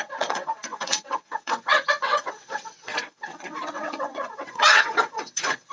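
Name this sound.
chicken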